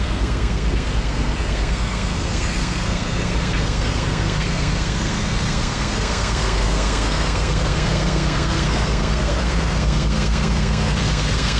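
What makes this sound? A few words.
traffic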